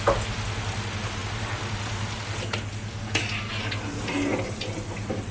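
Hot oil sizzling steadily in a wok as food deep-fries, over a low steady hum, with a couple of light clicks.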